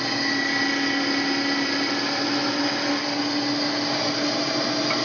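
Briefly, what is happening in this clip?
SilverCrest Minicer SFW 350 D3 electric mincer's 350 W motor running steadily under load, driving the feed screw of its tomato strainer attachment as it presses tomatoes into sauce: a constant motor hum with a high whine.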